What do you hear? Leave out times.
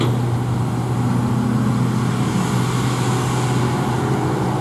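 Case IH Quadtrac 620's six-cylinder diesel engine running steadily under load with a steady low hum, as the tracked tractor pulls a Horsch Tiger disc cultivator through the stubble.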